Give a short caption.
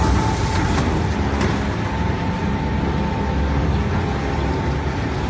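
Thin-blade slitter scorer for corrugated cardboard running, its slitting and creasing rollers turning with a steady mechanical noise and a steady high tone that fades in and out.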